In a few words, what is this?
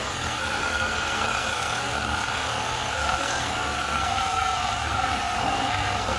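chainsaw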